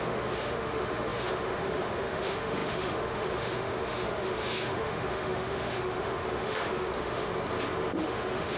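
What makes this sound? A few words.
tool strokes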